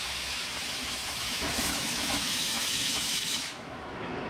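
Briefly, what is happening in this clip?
Oxy-fuel cutting torch hissing steadily as it preheats and cuts the steel tooth pockets off an auger flight.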